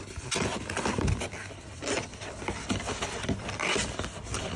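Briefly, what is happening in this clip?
Cardboard display box being slit open and its lid lifted by hand.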